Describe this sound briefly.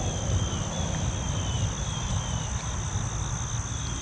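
Insects calling.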